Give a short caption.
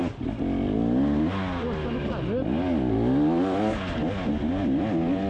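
Stock 2024 KTM 300 XC's two-stroke single-cylinder engine being ridden hard, revving up and down over and over with the throttle.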